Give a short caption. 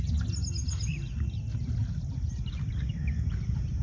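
Wild birds around a lake chirping and calling in scattered short notes, over a low steady background rumble.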